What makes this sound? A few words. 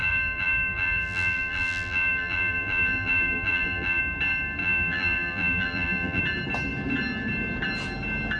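train bell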